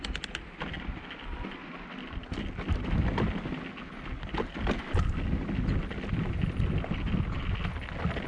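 Mountain bike rolling over a rough dirt singletrack: tyre noise and a low rumble, with frequent sharp clicks and rattles from the bike over bumps.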